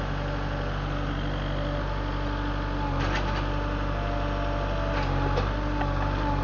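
Kubota L4060 tractor's diesel engine running steadily, with two short knocks about three and five seconds in.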